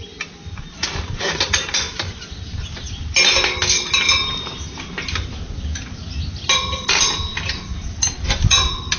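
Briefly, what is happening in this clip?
Scattered metallic clinks, taps and short ringing strikes of hand tools and parts on the steel frame and spiked roller of a tractor implement being assembled.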